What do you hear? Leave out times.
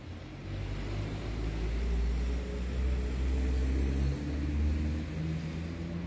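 A motor vehicle's engine running close by.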